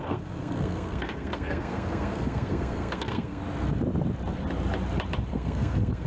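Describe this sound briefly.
Fishing boat's engine running with a steady low hum, under wind and water noise.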